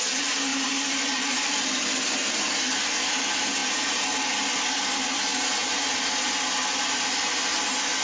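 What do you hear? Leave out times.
Vapor blasting gun spraying wet abrasive slurry onto a motorcycle carburetor's brass throttle flap inside a blast cabinet.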